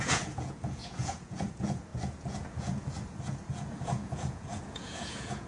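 Gas regulator of a Japanese Type 11 light machine gun being screwed by hand into its gas tube: a run of soft, uneven metal scrapes and ticks as the threads turn.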